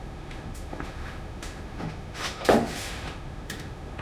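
A bar clamp and steel rule being handled on a workbench top: a few light clicks, then a louder clatter and scrape about two and a half seconds in, and one more click near the end.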